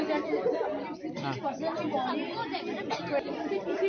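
Many people talking at once: a steady babble of overlapping voices, with no single voice clear enough to follow.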